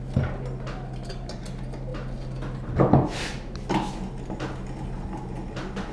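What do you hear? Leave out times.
Scattered light metallic clicks and knocks as the slotted metal end cover over a small portable generator's alternator brush is handled and fitted back into place, over a faint steady hum.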